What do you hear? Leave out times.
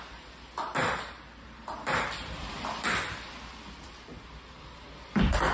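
Table tennis balls being served.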